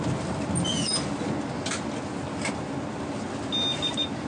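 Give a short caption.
Airport ramp bus driving, heard from inside the cabin: steady engine and road noise.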